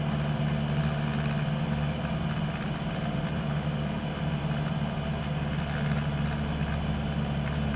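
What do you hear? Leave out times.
Single-engine light aircraft's engine and propeller droning steadily in cruise, heard from inside the cockpit, with slight dips in level a couple of times.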